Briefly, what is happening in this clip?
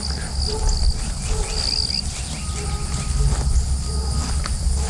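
Footsteps through grass and leaf litter, with insects chirping steadily in the background and a low rumble on the microphone.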